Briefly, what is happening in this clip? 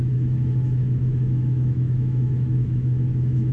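Steady, unchanging low drone inside the cabin of a Boeing 787-9 standing on the ground, the hum of the aircraft's systems heard from a window seat over the wing.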